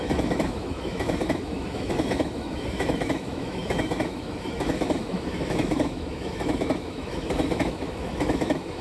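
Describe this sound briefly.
Empty oil tank cars of a freight train rolling past, wheels clicking rhythmically over rail joints above a steady rumble.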